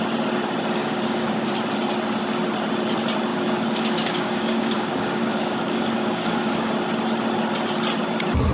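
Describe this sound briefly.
Steady restaurant room tone with a low hum, with faint crackles and rustles of shrimp shell and thin plastic gloves as raw marinated shrimp is peeled by hand.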